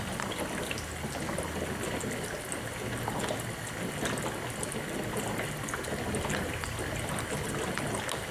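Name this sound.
bubbling water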